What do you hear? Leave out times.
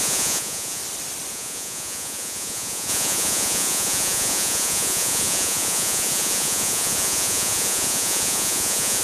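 Steady, loud hiss of a Quick Jet AV-70S CNC milling machine finish-cutting NAK80 mould steel, its spindle turning a small end mill at 12,000 rpm.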